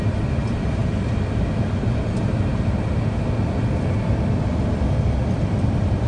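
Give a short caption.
Cabin rumble inside an Airbus A350-900 as it rolls along the ground just after landing: a steady low rumble of engines, airflow and wheels.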